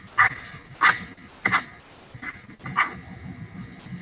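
A dog making faint, short sounds, five in all, about half a second to a second apart.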